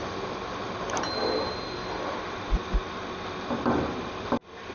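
Kheer (milk and rice) simmering in a pan while a wooden spatula stirs it: a quiet steady hiss with a few soft low knocks and a couple of short clicks. The sound cuts off suddenly near the end.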